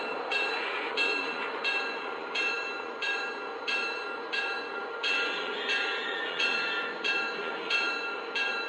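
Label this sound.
model train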